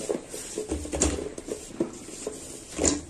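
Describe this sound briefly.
Cut drumstick (moringa pod) pieces being dropped by hand into an aluminium pot with a little liquid: irregular soft knocks.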